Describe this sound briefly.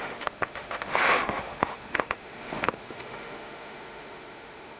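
Rustling and handling noise from a hand-held camera brushing against clothing and forest undergrowth, with scattered sharp clicks.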